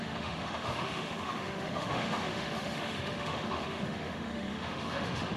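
Long-reach demolition excavator running steadily as it works at a damaged building, its engine giving a constant low hum under a dense mechanical noise.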